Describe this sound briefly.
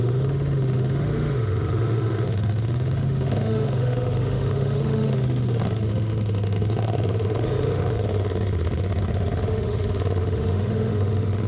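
Polaris RZR side-by-side engine running at low revs while crawling over rocks.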